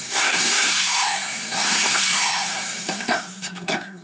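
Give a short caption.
Corded electric drill working on the metal spider of a washing machine drum: two short bursts, each trailing off in a falling whine as the motor coasts down, a pause with a couple of clicks.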